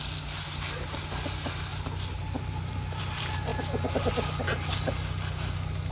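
Chickens clucking in the background, with a quick run of clucks about three and a half seconds in, over a steady low hum.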